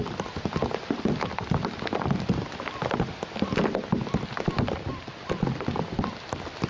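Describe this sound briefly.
Rain falling on reeds and leaves: a steady hiss with many close, irregular drop hits.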